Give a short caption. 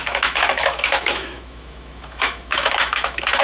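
Computer keyboard typing in quick runs of keystrokes.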